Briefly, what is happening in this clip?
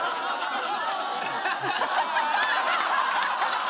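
Studio audience laughing, many voices at once.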